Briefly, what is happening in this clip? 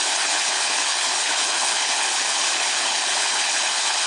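Small garden waterfall: a thin sheet of water pouring over a stone ledge and splashing onto rocks into a shallow pool, a steady, even rush of falling water.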